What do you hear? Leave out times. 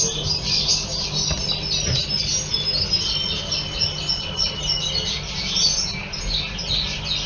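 A dense chorus of many small birds chirping continuously in short, high calls, over a steady low hum.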